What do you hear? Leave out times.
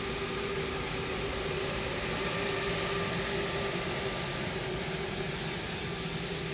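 Emirates Airbus A380 taxiing: its four jet engines run at low taxi power with a steady whine and rumble.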